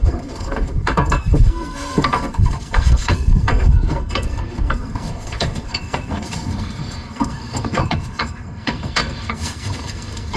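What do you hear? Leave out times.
Steel U-bolts clinking and clanking against the axle and spring brackets as they are worked back into place by hand.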